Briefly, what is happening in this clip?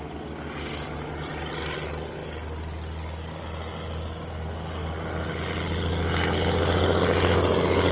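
Fokker D.VII biplane's piston engine and propeller droning overhead, its pitch rising and falling as it manoeuvres.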